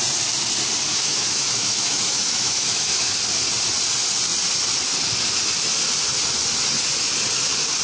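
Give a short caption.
Small waterfall pouring from an arched outlet in a wall and splashing down a narrow stone channel: a steady rush of falling water.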